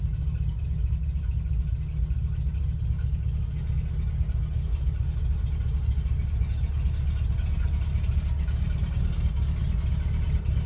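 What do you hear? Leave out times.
The 1986 Chevrolet C6500 truck's 366 gas V8 engine idling, a steady low rumble that holds even throughout.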